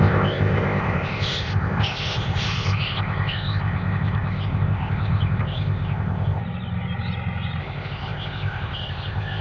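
Mahindra Yuvo Tech Plus 575 DI tractor's four-cylinder diesel engine running steadily under load as it drives a rotavator through the soil, growing slightly fainter. Short high bird chirps sound over it.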